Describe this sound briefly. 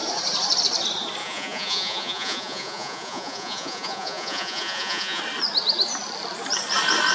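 Green woodpecker calling.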